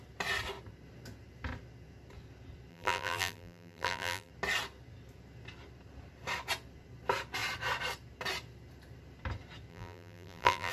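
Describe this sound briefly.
Santoku-style kitchen knife slicing raw chicken on a cutting board: short groups of two to four quick strokes.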